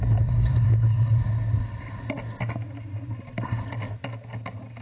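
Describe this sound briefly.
Steady low rumble of wind and riding vibration on a handlebar-mounted GoPro Hero 2 as a bicycle rolls over wet city pavement.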